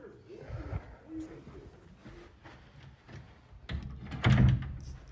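Handling noise from a phone being carried, with a loud clatter or knock between about four and five seconds in. Faint voices are heard underneath.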